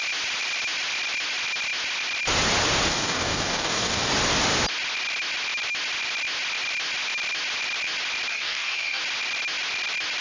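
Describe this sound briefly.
Satellite radio signal from Cosmos 2499 on 435.569 MHz received on a software-defined radio: an unmodulated carrier heard as a steady high tone over receiver hiss.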